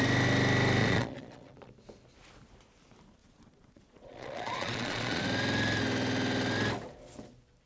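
Juki sewing machine stitching a seam in two runs. It runs at speed and stops about a second in. After a pause of about three seconds with only faint small noises, it starts again with a rising whine, runs steadily for about two and a half seconds, then stops.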